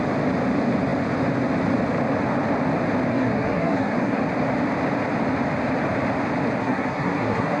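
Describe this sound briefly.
SR.N4 cross-Channel hovercraft running on its air cushion: a steady, loud rush of noise from its pylon-mounted propellers and lift air, unchanging throughout.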